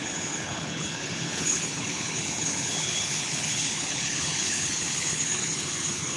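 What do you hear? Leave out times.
Aircraft turbine running steadily close by: a loud, continuous rush with a thin high-pitched whine over it.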